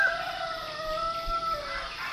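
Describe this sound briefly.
Roosters crowing: several long crows one after another, some overlapping.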